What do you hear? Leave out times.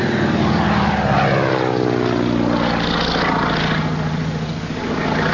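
Small propeller biplane flying past, its piston engine droning steadily. The engine note sweeps down and back up in pitch several times as the plane passes and turns.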